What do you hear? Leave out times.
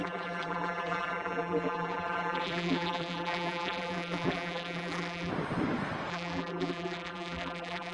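Boeing 777-300ER on final approach with its twin GE90-115B turbofans running.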